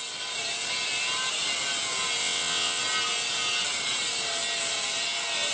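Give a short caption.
Angle grinder with a cut-off disc cutting through a steel rod.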